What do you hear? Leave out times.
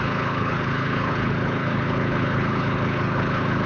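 The engine of a Platform Basket 18.90 tracked spider lift running steadily and loudly close by.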